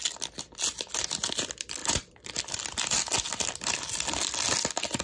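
Shiny Topps Chrome trading-card pack wrapper torn open and crinkled by hand: continuous crackling with a brief pause about halfway through.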